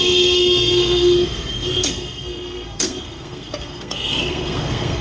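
Hammer blows on a box spanner tightening an e-rickshaw's wheel hub nut: two sharp metallic strikes about a second apart near the middle, with a steady metallic ringing tone through the first half.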